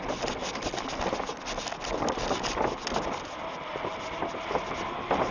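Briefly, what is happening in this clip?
Mountain bike rolling fast over stone paving and cobbles.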